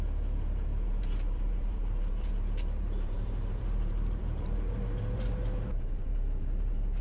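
Truck engine running steadily under load, heard from inside the cab, with a few light clicks and rattles.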